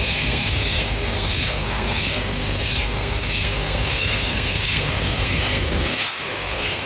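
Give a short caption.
Rotary cap wadding machine running: a steady hiss and rasping with a fast, regular ticking as caps index through the pressing turret.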